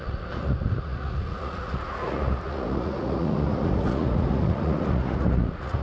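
Wind buffeting the microphone and a steady road rumble from an electric scooter rolling along a city street.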